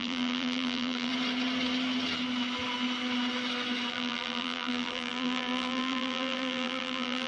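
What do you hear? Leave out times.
Electric countertop blender running steadily at full speed, blending a milkshake.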